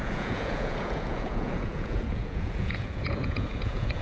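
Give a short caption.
Caribbean surf washing in over shallow sand right at the microphone, with wind buffeting the mic.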